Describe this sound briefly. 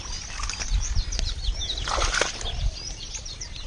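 Shallow pond water splashing and sloshing as someone wades and hauls in a fishing line by hand, with birds chirping in the background.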